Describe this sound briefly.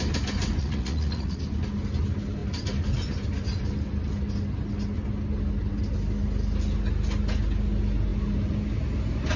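Interior of a Scania OmniCity CN230UB city bus under way: a steady drone from the running roof ventilation fan and the drivetrain over road noise, with scattered short rattles.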